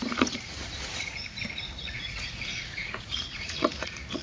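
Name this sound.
fish trap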